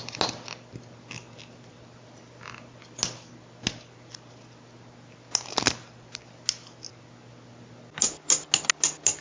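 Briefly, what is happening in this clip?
Hobby nippers snipping plastic model-kit parts off their runners.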